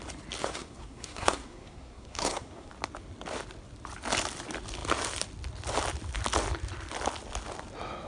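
Footsteps crunching over dry pine needles and twigs on a forest floor, in an irregular series of crunches with a sharp crack about a second in.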